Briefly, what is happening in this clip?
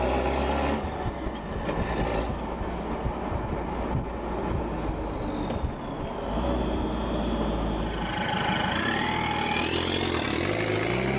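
Toyota Hilux Surf's turbo-diesel engine pulling through the gears, revs climbing and dropping several times, heard from inside the cab. A turbo whistle rises as it spools up under throttle and slides down as the throttle lifts.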